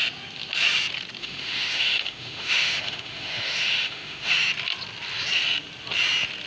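Hand-cranked metal seviyan press, its screw forcing dough out through the die: a scraping sound with each turn of the crank, repeating about once a second, with a few sharp clicks.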